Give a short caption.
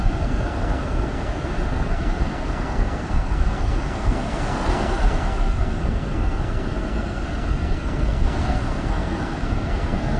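Baltic Sea surf washing onto the beach as a steady rush.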